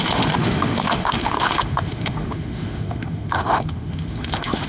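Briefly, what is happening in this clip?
Liquid splashing and sloshing in a plastic tub as an action figure is dunked and moved about in it, with dripping.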